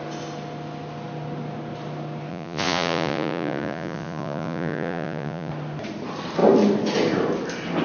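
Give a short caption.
Heavy metal equipment being handled in a large, echoing hall.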